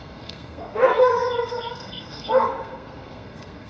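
A drawn-out pitched cry lasting over a second, starting about a second in, followed by a shorter cry about a second later.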